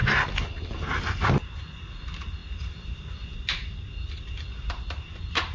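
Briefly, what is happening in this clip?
Plastic clicks, snaps and knocks as the housing of a Ford F-250 fuse panel is pried and worked apart by hand, its retaining tabs letting go.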